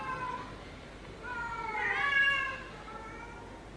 Rue Alkadira, Asilah, Morocco - Cats wailing
Two cats crying, one cat was up high on a wall the other (smaller cat) on the ground level near to where I stood.
(Recorded with a Zoom H5 and Soundman OKM I Solo)